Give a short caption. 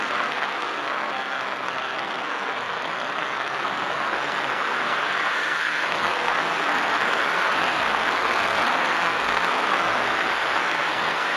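Steady rush of wind and propeller noise from a HobbyZone Super Cub RC plane's electric motor in cruising flight, picked up by its onboard camera.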